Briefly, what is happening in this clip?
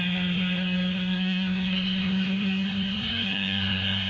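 Motorcycle engine running steadily under way, heard on board the bike over a haze of wind and road noise.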